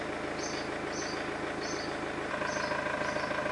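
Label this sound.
street traffic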